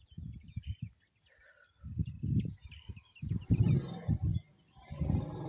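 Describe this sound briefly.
Insects chirping: a steady high trill.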